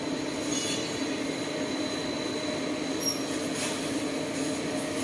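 A steady mechanical drone, even throughout, with a few faint clicks.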